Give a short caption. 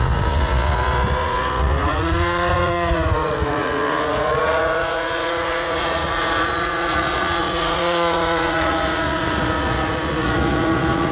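Engine of an RC Phoenix Edge 540 aerobatic plane running through a can muffler in flight, its pitch rising and falling as the throttle changes and the plane manoeuvres.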